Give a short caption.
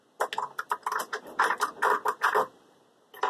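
Metal nuts and washers being unscrewed and taken off a lapidary machine's mounting bolts: irregular small metallic clicks, clinks and scrapes, with short pauses between them.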